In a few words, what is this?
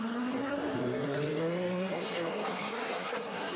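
race car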